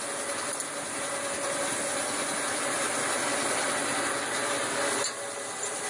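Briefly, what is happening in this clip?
Massey Ferguson 5455 tractor's diesel engine running steadily, heard from inside the cab, with a continuous mechanical rattle.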